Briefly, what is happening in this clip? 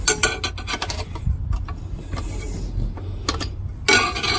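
A few scattered metallic clinks and taps as a bolt, nut and tool are handled against a stainless steel heater mounting plate, over a faint steady low hum.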